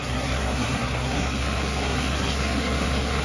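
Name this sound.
backhoe loader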